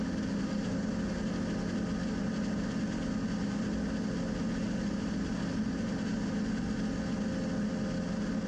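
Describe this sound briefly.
Steady drone of a light survey aircraft's engine and propeller in level flight, with no change in pitch or level.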